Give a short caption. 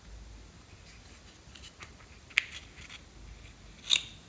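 Small plastic eyeshadow compact being handled and its lid clicked open.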